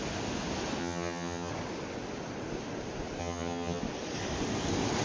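Ocean surf breaking and foaming in the shallows, a steady rushing wash of water.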